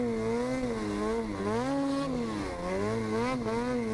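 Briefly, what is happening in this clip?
Lynx Boondocker mountain snowmobile's two-stroke engine, heard from the rider's seat while riding through deep powder.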